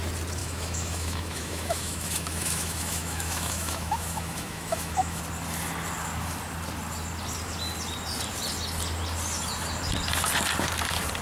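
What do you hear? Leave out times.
English Shepherd puppy whimpering.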